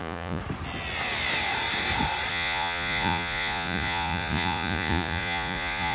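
Small electric rotary sharpening tool starting about half a second in and running with a high whine that dips and recovers about twice a second as it grinds the chainsaw chain's cutters.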